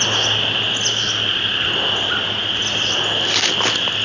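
Outdoor rural ambience: a steady high-pitched chirring chorus with short, high bird chirps scattered through it. Near the end there is a brief clatter of handling noise.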